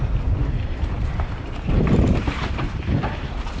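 Wind buffeting a bike-mounted microphone over the low rumble of mountain bike tyres rolling on a dirt singletrack, with light clicks and rattles from the bike. The rumble swells about halfway through.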